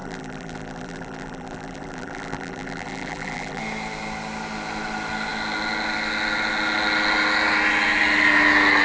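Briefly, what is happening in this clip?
Radio-control model airplane engine running steadily.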